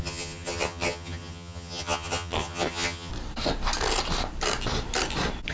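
Scissors cutting through poster board: a run of short, irregularly spaced snips.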